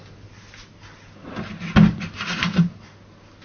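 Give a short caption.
Bread rolls being handled on an electric toaster: a few knocks and light clatter.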